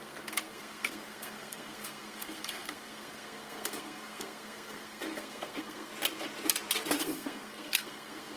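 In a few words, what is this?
hand tools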